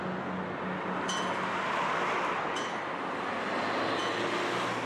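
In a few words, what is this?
level crossing bell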